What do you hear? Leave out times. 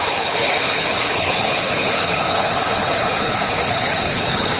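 Lockheed Martin F-35B Lightning II's F135 turbofan running at taxi power as the jet rolls past close by: a steady rushing jet noise with several high, steady whining tones.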